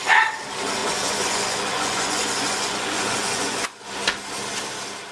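Two short, loud calls about half a second apart near the start, over a steady hum, with one more sharp sound after a sudden cut just past three and a half seconds in.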